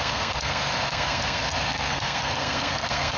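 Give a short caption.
Steady rain falling, with many sharp, irregular taps of individual drops striking a nearby surface.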